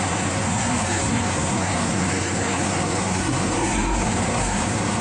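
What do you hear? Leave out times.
JCB 3DX backhoe loader's diesel engine running steadily while the backhoe digs and lifts a bucket of sand.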